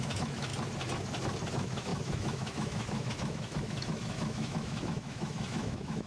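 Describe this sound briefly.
Steady low wind rumble on the microphone, over the running noise of a steam launch under way on open water.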